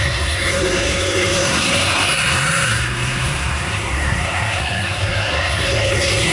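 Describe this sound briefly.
PA .65 two-stroke glow engine of a control-line Tempest 2 stunt model airplane running at steady flying speed.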